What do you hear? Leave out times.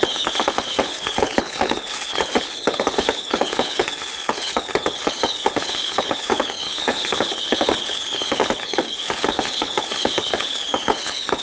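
Fireworks display firing a rapid, continuous barrage of bangs and crackles, laced with many whistles that fall in pitch.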